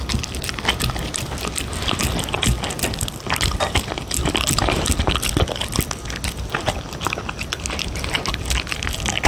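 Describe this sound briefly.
Dog eating a soft mash of scrambled egg and sweet potato from a bowl right in front of the microphone.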